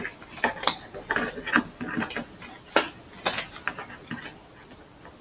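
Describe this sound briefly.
Playing cards being handled and set down on a wooden table: faint, irregular clicks and soft snaps, with a few sharper taps.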